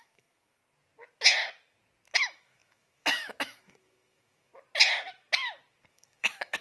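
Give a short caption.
Indian ringneck parakeet giving a string of short calls and clicks, about eight bursts, several with a quick rise and fall in pitch.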